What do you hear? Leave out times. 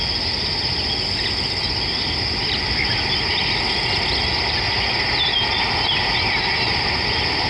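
Steady high-pitched insect chorus.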